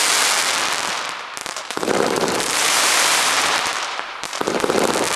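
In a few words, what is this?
firework battery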